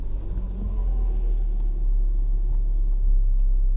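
Ford Fiesta ST180's 1.6-litre EcoBoost turbocharged four-cylinder engine just started and settling into a steady idle, heard from inside the cabin.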